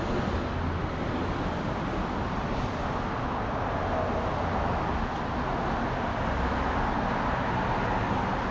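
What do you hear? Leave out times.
Road traffic on a city street: cars passing and engines running, a steady wash of tyre and motor noise.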